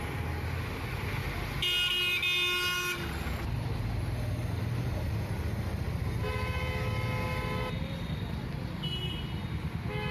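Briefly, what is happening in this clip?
Motorcycle engines running with a steady low rumble, and vehicle horns honking several times.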